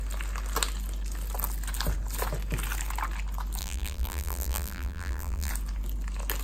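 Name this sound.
slime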